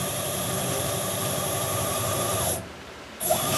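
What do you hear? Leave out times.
Stepper motor driving the Z-axis ball screw of a CNC-converted PM-25MV (BF20-type) mill, a steady whine as the head traverses under power.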